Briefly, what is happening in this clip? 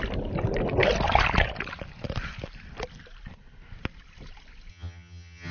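Sit-on-top fishing kayak capsizing.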